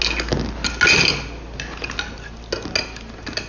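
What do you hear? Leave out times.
A plastic headphone earcup and a utility knife being handled and worked by hand: irregular clicks, scrapes and knocks.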